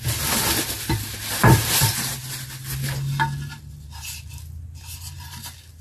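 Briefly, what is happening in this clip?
Bubble wrap rustling and crinkling as it is pulled off wooden rack pieces, with a few sharp knocks.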